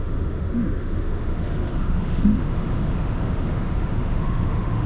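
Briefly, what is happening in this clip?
Steady low rumble inside a parked car's cabin, with a few faint clicks.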